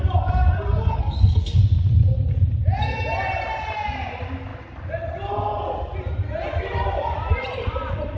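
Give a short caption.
Basketball bouncing on a hardwood gym floor during play, with players and coaches shouting and calling out throughout, echoing in the large gym.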